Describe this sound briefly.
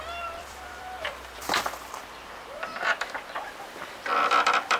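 Work shoes scuffing and scraping on a yard's hard ground.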